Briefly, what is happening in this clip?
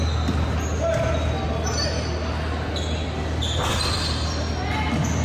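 A basketball being dribbled on a hardwood gym floor, with sneakers squeaking in short high chirps and players' and spectators' voices calling out, all echoing in a large gym over a steady low hum.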